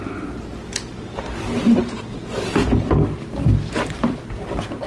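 Cardboard box handled on a wooden tabletop: a few light knocks and some rubbing of cardboard as the box is turned and stood upright.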